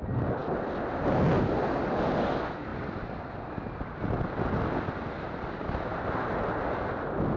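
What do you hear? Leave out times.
Rushing wind over the microphone of a riser-mounted camera on a paraglider in flight, loud and gusting up and down.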